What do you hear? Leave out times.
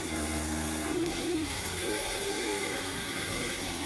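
Small-displacement race motorcycle engine at high revs on track, loud and steady. Its pitch climbs under acceleration and falls off under braking.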